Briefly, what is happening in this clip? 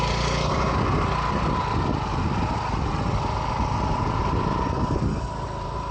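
TVS Jupiter scooter's single-cylinder engine running as it is ridden over a rough dirt and gravel track.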